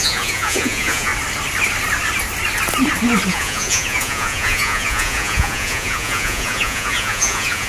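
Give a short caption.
A large flock of broiler chickens in a poultry house clucking and chirping continuously, many overlapping calls.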